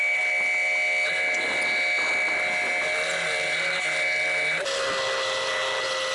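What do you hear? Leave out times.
Bandsaw running with a steady hum and constant high tone as its blade cuts through a thick laminated end-grain wood block.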